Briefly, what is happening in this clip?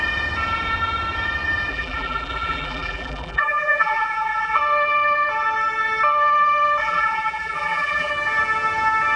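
German two-tone ambulance siren (Martinshorn) sounding on an emergency run, alternating steadily between a high and a low tone over a low traffic rumble.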